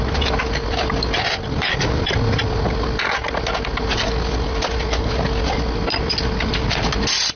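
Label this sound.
hand tools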